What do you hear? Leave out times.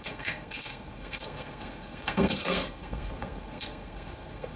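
Scattered clicks, taps and scrapes of a cookie scoop being worked, scooping a soft mixture out of a blender jar and releasing it onto a baking sheet.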